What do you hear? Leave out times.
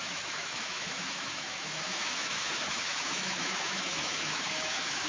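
Three-tiered waterfall falling onto rock and into a pool.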